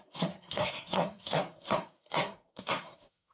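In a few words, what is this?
knife chopping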